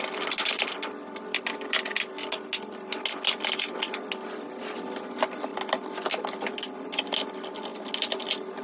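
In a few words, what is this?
hand tools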